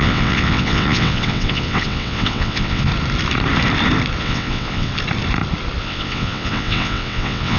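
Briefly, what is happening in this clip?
Rossignol skis sliding and scraping over groomed snow.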